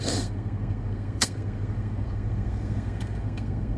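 Handling noise on a phone repair bench: a brief rustle just after the start, one sharp click about one and a half seconds in, and two faint ticks near the end, over a steady low hum.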